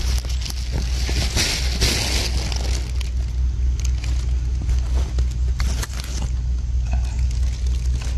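Crackling and rustling of dry pine needles and twigs on the forest floor, stepped on and brushed close to the microphone. Loudest about one to two seconds in, then quieter.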